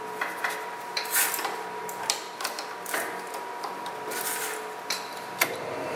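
Metal clicks and rattles as a drill bit is fitted into a drill press's keyed chuck and the chuck key is turned to tighten it. Near the end there is a sharp click, and the drill press motor starts running.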